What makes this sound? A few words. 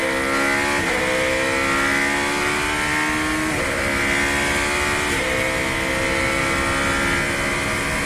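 race car engine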